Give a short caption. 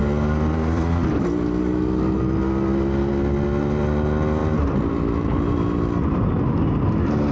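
Yamaha RX100's two-stroke single-cylinder engine pulling the bike along.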